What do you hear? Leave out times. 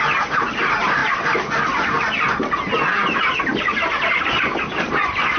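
Flock of white broiler meat chickens calling continuously in a dense chatter while feeding, with scattered short clicks.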